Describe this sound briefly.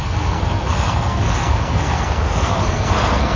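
Freight cars of a passing freight train rolling by at close range.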